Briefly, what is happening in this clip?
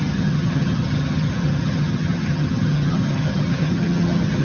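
Steady low rumble of a passenger train running on the tracks, heard from inside the carriage.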